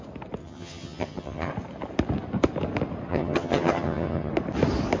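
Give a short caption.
Firecrackers going off.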